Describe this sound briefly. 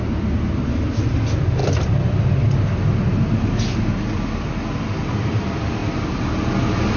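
Diesel railcar's engine idling with a steady low hum, heard inside the standing passenger compartment.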